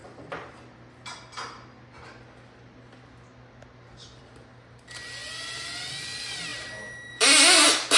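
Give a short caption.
Ridgid cordless impact driver driving screws through drywall into wood backing.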